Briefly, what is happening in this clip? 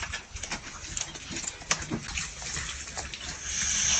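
Several cats eating dry kibble from bowls: a steady run of small, irregular crunches and clicks.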